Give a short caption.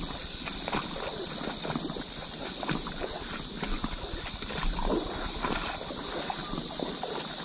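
A steady, high insect drone runs throughout.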